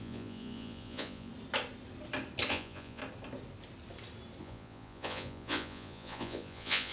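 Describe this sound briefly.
Cardboard phone box and a paper label being handled and peeled: irregular taps, scrapes and crinkles of card and paper, a few sharper clicks among them.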